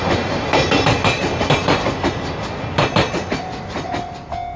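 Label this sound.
steam locomotive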